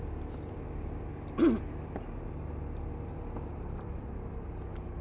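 Steady low engine rumble in the background, like idling or passing motor vehicles. About one and a half seconds in comes one short, loud sound from a person's voice.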